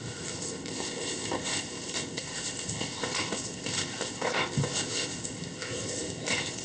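Hands kneading a crumbly dough of milk powder, desiccated coconut and sugar, moistened with milk, in a bowl: soft, steady rustling and squishing, with scattered light clicks against the bowl, the sharpest about four seconds in.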